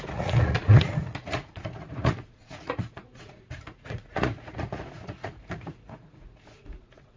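Cereal-box cardboard being handled and slid into place on a paper trimmer: scattered taps, clicks and rustling. They are loudest and busiest in the first couple of seconds and thin out after that.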